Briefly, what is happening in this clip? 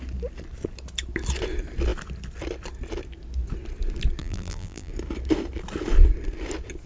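Chewing mouthfuls of humidifier freezer frost: repeated, irregular crunching as the frost breaks between the teeth.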